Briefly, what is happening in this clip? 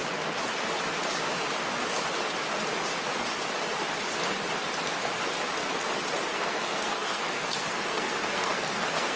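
Steady rain falling on palms, trees and a lawn, an even hiss with scattered sharp ticks of drops striking nearby surfaces.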